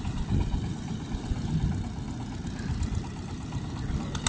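Long-shaft engine of a wooden river boat running steadily under way, a low, even rumble. A quick run of sharp clicks comes near the end.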